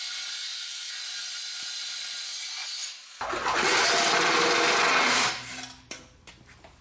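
A small power tool running with a steady high whine for about three seconds. Then comes a louder, harsher run of about two seconds, followed by a few short clicks and knocks.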